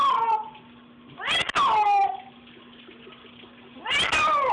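A cat yowling three times in distress, each long cry starting high and sliding down in pitch. A faint steady hum sounds between the cries.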